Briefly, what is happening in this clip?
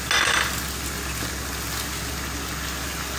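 Mutton in a yogurt and tomato masala frying with a steady low sizzle in a nonstick frying pan, stirred with a spatula that scrapes and taps against the pan now and then.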